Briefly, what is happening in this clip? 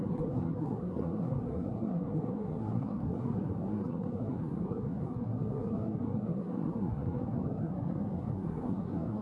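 Cabin noise inside an Airbus A320 descending to land, heard from a window seat over the wing: a steady roar of airflow and its CFM56 engines, with a steady hum running through it.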